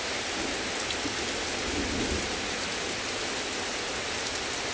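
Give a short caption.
Heavy rain falling steadily in a thunderstorm.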